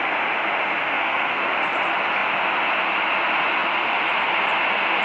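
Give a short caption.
Boeing 737-800's CFM56-7B jet engines running at taxi power, heard from afar as a steady, even hiss that grows slightly louder.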